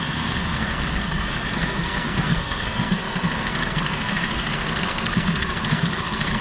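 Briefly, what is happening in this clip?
A miniature live-steam tank locomotive hauling a ride-on passenger car along a ground-level track, heard from the car: a steady, loud running rumble and clatter of wheels on the rails.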